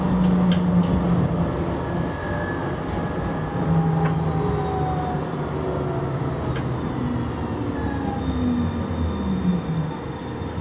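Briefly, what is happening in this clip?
Tram running on street track, heard from the driver's cab: a steady rolling rumble with a traction-motor whine that rises and falls in pitch several times as the tram speeds up and slows.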